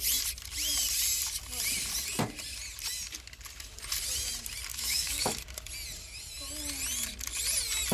Sound effects > Other mechanisms, engines, machines
ROBTMvmt-Samsung Galaxy Smartphone, CU Robot Dog Movements Nicholas Judy TDC
Robot dog movements. Recorded at Goodwill. Some faint children's voices in background.
Phone-recording, dog, movement, robot